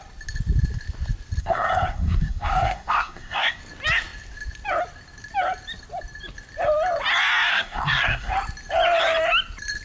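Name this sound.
dog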